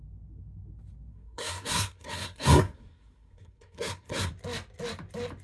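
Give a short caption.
Woodworking power tools in turn.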